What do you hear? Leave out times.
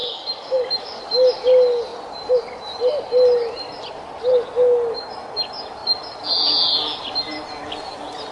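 Birds calling in the countryside.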